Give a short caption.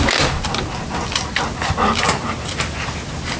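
Old English sheepdog scratching itself, a quick run of scraping strokes.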